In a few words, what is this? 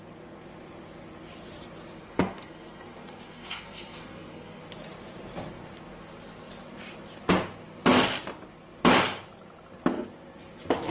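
metal parts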